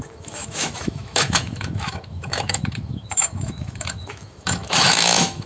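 Cordless impact driver run in one short burst of about half a second near the end, spinning an angle grinder's disc clamping nut loose through an adapter bit. Before it come light knocks and clinks of the tools being handled.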